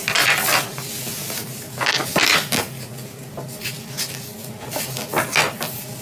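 Paper pages of a small printed booklet being turned and handled, giving three brief rustles: one just after the start, a louder one about two seconds in, and another about five seconds in. A faint steady hum runs underneath.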